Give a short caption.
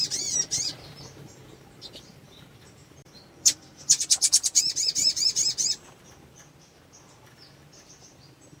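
Female sogon (little spiderhunter) calling.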